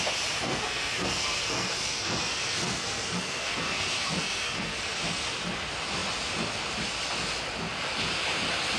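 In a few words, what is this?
steam locomotive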